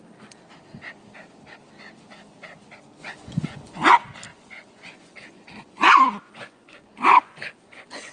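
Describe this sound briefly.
Silky Terrier barking.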